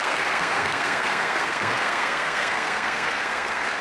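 A large audience applauding, a steady dense clapping that eases slightly near the end.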